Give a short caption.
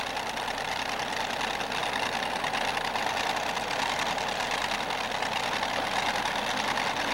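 Modified pulling tractor's engine idling steadily, growing gradually louder.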